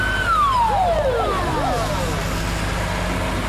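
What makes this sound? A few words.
siren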